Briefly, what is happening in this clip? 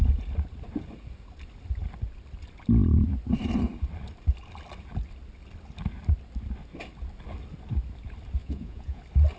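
Seawater sloshing and gurgling against a camera housing held at the surface, in irregular low surges with scattered knocks.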